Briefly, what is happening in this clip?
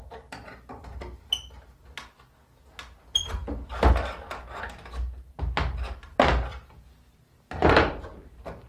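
Irregular knocks, creaks and scrapes of metal on wood as nails are pulled with pliers from a metal bracket on an old chestnut wooden table.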